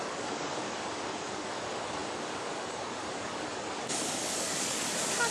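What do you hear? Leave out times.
Steady rush of water pouring over a low stepped river weir, an even hiss of falling water.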